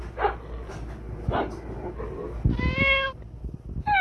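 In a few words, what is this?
cat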